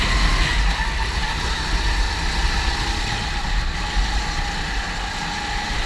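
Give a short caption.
Go-kart engine running at high revs throughout, its pitch dropping and climbing again several times as the kart slows and accelerates, over a heavy low rumble.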